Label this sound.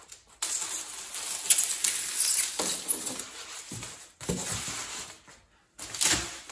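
utility knife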